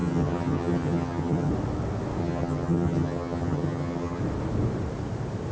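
Distant, uneven low rumble of a taxiing Boeing 777-300ER's GE90 turbofans at low power, with wind on the microphone.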